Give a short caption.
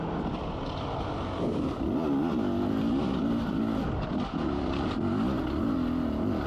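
Enduro motorcycle engine running under way, its pitch rising and falling over and over as the throttle is opened and closed.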